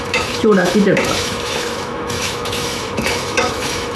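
A wooden spatula stirs and scrapes whole dried red chillies, garlic cloves and seeds around a nonstick frying pan over a light sizzle, with a few sharp scrapes and knocks against the pan.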